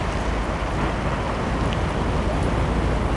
南濱公園, Hualien City - sound of the waves
sound of the waves
Zoom H2n MS+XY